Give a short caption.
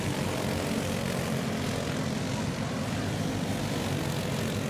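Several racing go-kart engines running together as the karts lap a dirt oval: a loud, steady drone of overlapping engine notes.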